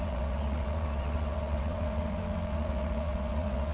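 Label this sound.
carpet cleaning machine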